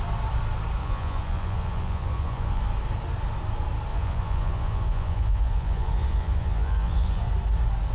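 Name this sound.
background noise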